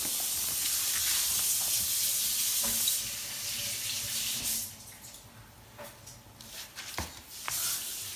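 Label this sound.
shopping bag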